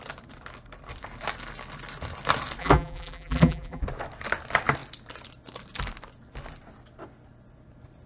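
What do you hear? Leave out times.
Trading-card box being torn open and its foil-wrapped card packs handled: crinkling and rustling, with scattered knocks of cardboard against the table. The crinkling is densest as the packs come out.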